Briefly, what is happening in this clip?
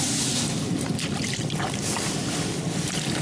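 Handling noise from an angler's waterproof clothing and gear: scattered rustles and small clicks over a steady low rumble.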